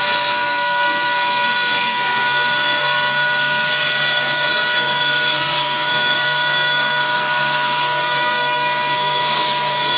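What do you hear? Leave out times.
Fire engine's pump running steadily as a hose plays water on a burning car: a constant machine whine of several tones over a rushing hiss of water and fire.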